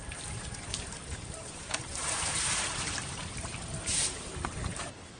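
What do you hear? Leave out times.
Water splashing and swishing.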